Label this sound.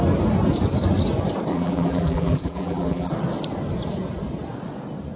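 swallow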